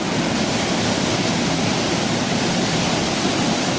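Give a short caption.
Waterfall running hard, the creek pouring over a sandstone ledge into a pool.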